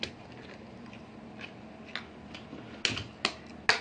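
Metal spoon tapping a balut (boiled duck egg) shell to crack it open: a few scattered sharp taps, then a quicker cluster of louder ones near the end.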